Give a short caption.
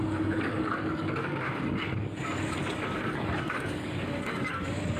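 Excavator's diesel engine running steadily at close range, with a constant low hum and a few short metallic clatters.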